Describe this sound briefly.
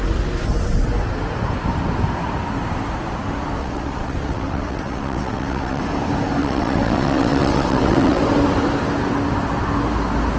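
Busy city road traffic, buses and cars passing.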